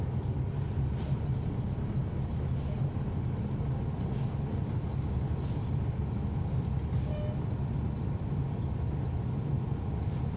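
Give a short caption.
Cummins ISL9 diesel engine of a 2011 NABI 40-SFW transit bus, heard from on board, running steadily with a deep even rumble.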